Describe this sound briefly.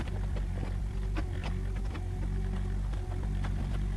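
Mini excavator's diesel engine running steadily while the bucket works dirt, with scattered knocks and clanks from the digging.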